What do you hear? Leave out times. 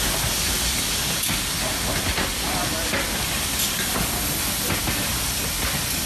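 LMS Princess Coronation class four-cylinder Pacific steam locomotive 6233 Duchess of Sutherland pulling away.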